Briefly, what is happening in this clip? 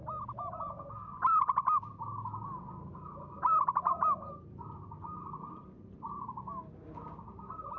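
Zebra dove (perkutut) cooing: phrase after phrase of rapid, stuttering coos on much the same pitch.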